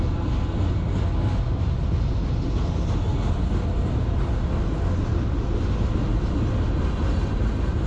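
Freight train cars, autoracks and boxcars, rolling past close by: a loud, steady rumble of steel wheels on the rails.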